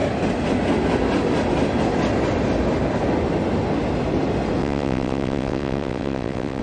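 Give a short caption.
Freight cars rolling past on the rails: a steady rumble and clatter of wheels over the track that swells and eases in loudness a couple of times.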